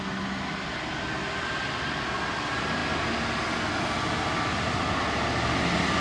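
Class 66 diesel-electric locomotive with its two-stroke V12 engine hauling a container freight train towards the listener, the engine and train noise growing steadily louder as it approaches.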